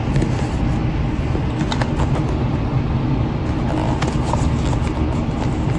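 A few light, scattered clicks and taps from a leather dress shoe being picked up and turned over in the hand, over a steady low background hum.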